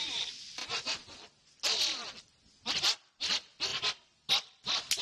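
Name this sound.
voice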